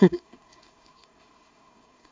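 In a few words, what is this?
voice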